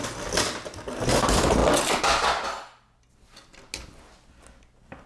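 Cardboard box of a building-brick set being pulled open and handled on a table. There is a scraping rustle with sharp knocks for nearly three seconds, then it goes quieter with a few light knocks.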